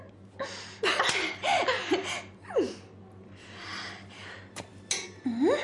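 A woman's breathy giggles and exclamations without words: short puffs of breath, a falling vocal swoop about two and a half seconds in and a dipping-then-rising one near the end.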